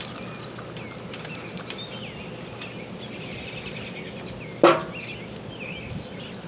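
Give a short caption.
Mostly quiet outdoors.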